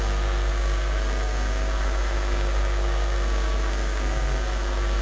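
Steady electrical mains hum with a stack of evenly spaced overtones over faint hiss.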